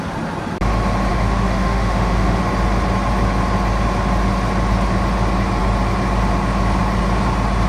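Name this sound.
crane engine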